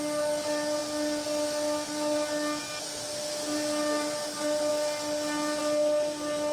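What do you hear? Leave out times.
CNC router spindle running at speed as its bit carves a relief into a wooden door panel: a steady whine over the hiss of cutting, swelling and easing as the bit bites into the wood.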